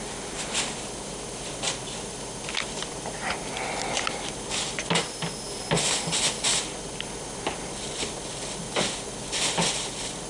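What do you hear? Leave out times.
Irregular knocks and clatters of a litter box and its hood being jostled while a trapped cat is freed.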